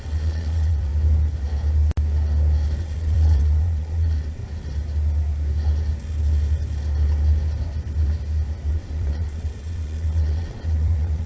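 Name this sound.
train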